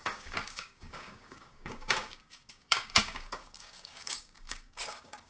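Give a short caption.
Hockey card pack wrappers crinkling and tearing as the packs are handled and ripped open, in irregular crackles and rips, with some knocks from the metal tin being handled.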